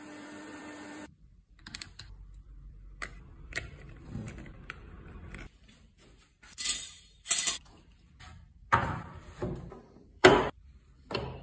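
A low steady hum that cuts off about half a second in, then a string of clicks, knocks and rattles from handling a cordless drill and a cutting disc being fitted into its chuck, several of them sharp and loud.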